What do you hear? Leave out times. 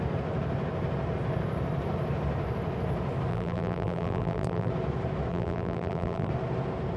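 Kenworth W900L semi truck's engine and road noise heard from inside the cab, a steady unbroken drone while driving.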